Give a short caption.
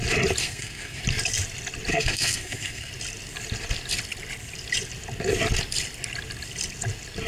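Small waves lapping and slapping against a sea kayak's hull as it moves through choppy water, in irregular sharp splashes with a low wash between them.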